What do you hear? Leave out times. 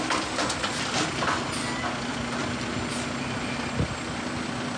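Mack MRU front-loader garbage truck with a Heil Half Pack body, its diesel running with a steady hum.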